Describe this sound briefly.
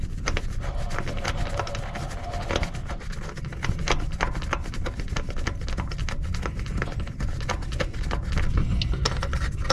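Scattered light clicks and scrapes from a hand fitting the aluminium oil filter cover and its screws on a Can-Am Defender's engine.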